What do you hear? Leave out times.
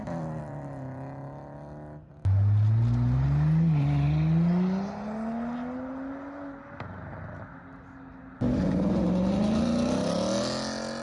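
A string of cars, among them a Porsche Cayman, a Dodge Charger and a Ford Mustang GT, accelerating hard one after another as they pull out of a car meet. Each engine revs up with a steeply rising pitch, some dropping back at a gear change and climbing again, in about six short separate pulls.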